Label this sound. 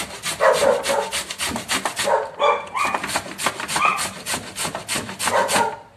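grater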